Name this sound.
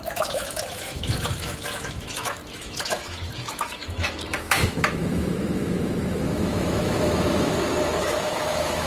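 camp stove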